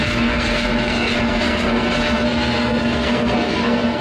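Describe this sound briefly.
Large metal-spinning lathe running while long hand-held spinning bars press and rub on the rotating metal disc being formed into a satellite antenna dish.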